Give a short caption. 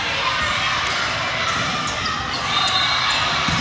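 Volleyball rally in a gym: a steady din of players and spectators calling out and cheering, with a few sharp smacks of the ball being struck.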